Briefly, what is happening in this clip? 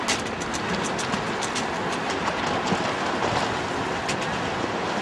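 Sailing dinghy in very strong wind: loud, steady wind noise on the microphone with water splashing and many irregular sharp knocks and slaps.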